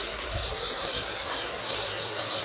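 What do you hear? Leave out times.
Steady rush of a shallow river flowing over riffles, with wind rumbling on the microphone.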